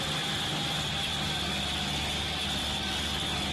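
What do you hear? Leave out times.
County 754 forestry tractor's diesel engine running steadily under way, heard loud from the driver's seat, with a steady high whine over it.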